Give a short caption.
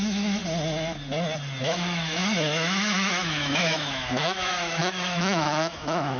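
Motocross dirt bike engine revving up and down again and again as the rider works the throttle around the track, loudest as the bike passes close.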